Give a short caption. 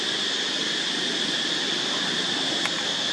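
Steady, high-pitched drone of a chorus of insects over an even hiss, with no change in pitch or level.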